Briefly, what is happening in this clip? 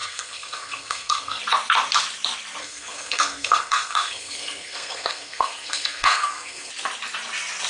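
Kitchen handling noise from an aluminium cooking pot and a plastic cup: irregular light knocks, clicks and scrapes as spice powder is tipped in and the pot is shifted. It starts a moment in.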